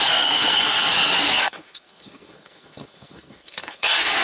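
Porter-Cable belt sander running against the cut edge of a cabinet's sink opening, a steady high whine over gritty sanding noise. It cuts off about one and a half seconds in, leaving about two seconds of near quiet with a few light knocks, then is running again near the end.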